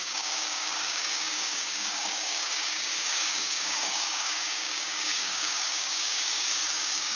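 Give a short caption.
Marinated chicken frying in hot oil with onion, garlic and ginger.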